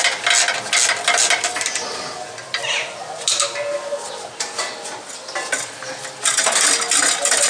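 Bursts of quick metallic clicking and clinking from a wrench working the bolts of a Toyota's clutch pressure plate, as the clutch is taken off with the gearbox removed. The loudest bursts come near the start and again about two-thirds of the way in.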